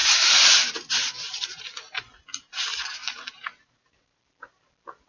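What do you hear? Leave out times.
Eating noises at the table, close to the microphone.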